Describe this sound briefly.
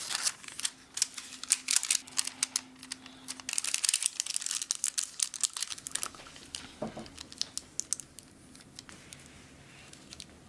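Heatproof oven wax paper crinkling and crackling as it is folded and creased by hand, in irregular bursts.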